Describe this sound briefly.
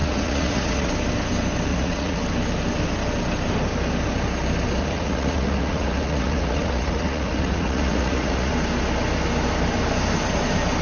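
Steady, loud drone of running machinery with a deep hum underneath, unchanging throughout.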